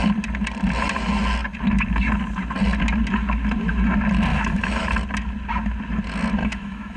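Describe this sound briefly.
Water rushing and splashing against a small sailing boat's hull as it sails fast through choppy water, with wind buffeting the microphone in a heavy low rumble. The sound surges and eases irregularly as the boat meets the waves.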